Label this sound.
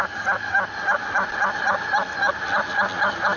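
goose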